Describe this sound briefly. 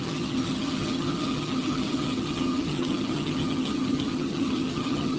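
A machine running with a loud, steady drone that holds unchanged throughout.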